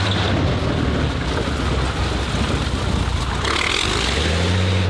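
BMW VI 47-litre aircraft V12 running loud through an exhaust with no real silencer as the car drives by, a deep, steady engine note.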